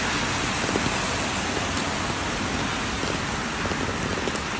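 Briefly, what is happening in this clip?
Steady rain falling on wet pavement and road, with scattered ticks of drops.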